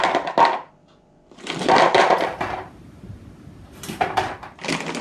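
Pecan nuts poured from a packet onto kitchen scales, a dry rattling rustle in four short bursts.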